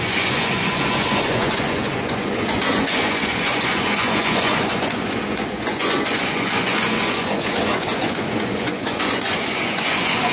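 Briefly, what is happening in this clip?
Automatic noodle packing machine running.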